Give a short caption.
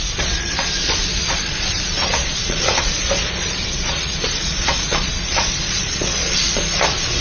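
A wooden spatula stirs and scrapes semolina against a nonstick pan, with many small scraping clicks, over a steady sizzle of rava roasting in ghee on a low flame.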